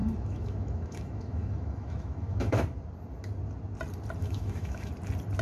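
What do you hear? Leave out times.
Chopsticks stirring marinated minced meat with a little added water in a stainless steel bowl, loosening a mixture that was too thick.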